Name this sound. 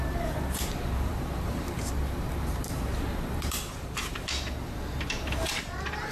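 phone handling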